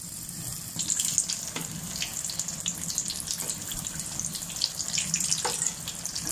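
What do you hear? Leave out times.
Popiah spring rolls deep-frying in a wok of hot oil.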